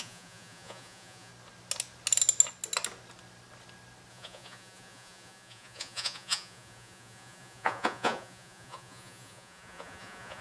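Small socket ratchet clicking in three short runs as plastic posts are unscrewed, with pauses between.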